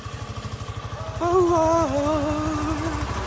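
Motorcycle engine running at a steady idle, a rapid even low throb. About a second in, a drawn-out voice-like tone that wavers in pitch sounds over it for about two seconds.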